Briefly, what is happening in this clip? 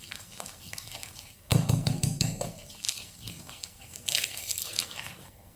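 Whisk scraping and stirring cocoa powder as water is poured into a glass bowl: gritty, irregular mixing strokes turning wet.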